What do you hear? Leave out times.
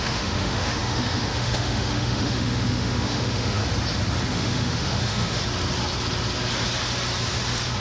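Steady low hum under an even hiss.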